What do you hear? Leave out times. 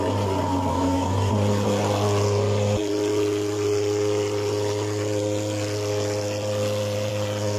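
Gasoline-powered thermal fogging machine running with a steady, loud drone.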